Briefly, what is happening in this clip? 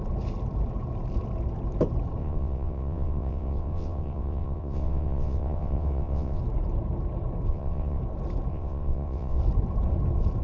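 Wind on the microphone and water washing along the hull of a sailboat under sail: a steady low rushing, with a few light clicks.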